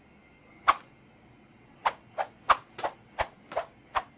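A string of short, sharp clicks or knocks: one about a second in, then about nine more in an uneven, quickening run from about two seconds in, over a faint steady hum.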